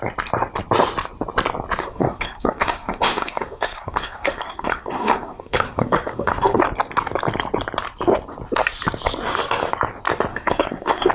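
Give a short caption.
French bulldog chewing food, a rapid, irregular run of crisp crunches.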